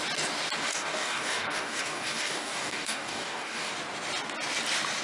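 Metal knitting needles clicking lightly and irregularly as stitches are knitted, a handful of small ticks with a sharper one about two and a half seconds in, over a steady faint hiss.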